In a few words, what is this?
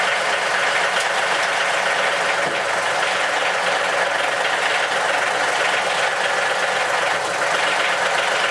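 tractor engine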